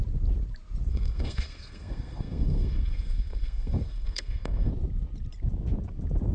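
Wind rumbling on the microphone over choppy lake water lapping against a fishing boat, with a few sharp clicks and knocks from the fishing rod and reel being handled.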